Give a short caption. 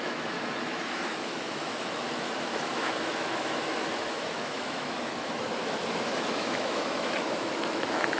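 Steady rushing noise with a faint low hum under it, and a few light clicks.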